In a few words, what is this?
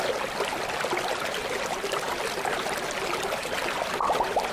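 water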